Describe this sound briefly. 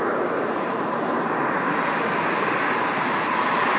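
Jet noise from a Boeing 747-8 freighter's four turbofan engines as it passes overhead on landing approach with gear down.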